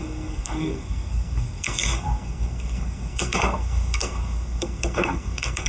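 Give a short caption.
Scattered light clicks and taps close to a phone's microphone, at a low level.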